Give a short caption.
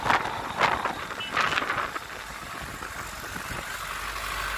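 Dump truck engines running as the trucks move across the dirt.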